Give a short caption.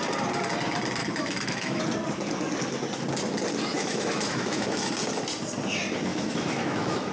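Log flume chain lift clattering steadily as the ride log is pulled up the incline, with voices over it.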